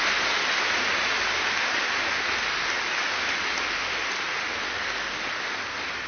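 A large audience applauding: a dense, steady clatter of many hands that slowly dies down.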